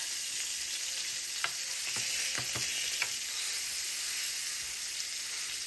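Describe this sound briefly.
Chicken breasts sizzling as they pan-fry in oil, a steady hiss.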